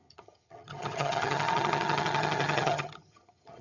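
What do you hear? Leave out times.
Sewing machine top-stitching a binding strip in six short runs with pauses between.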